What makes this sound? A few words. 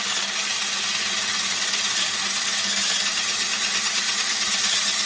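toy motor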